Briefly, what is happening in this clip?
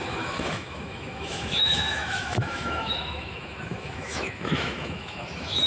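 Chickens clucking and small birds chirping over a steady high insect buzz.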